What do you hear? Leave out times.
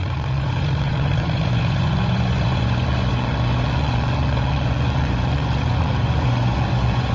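Tractor diesel engines revved to full throttle and pulling hard against each other in a tug-of-war.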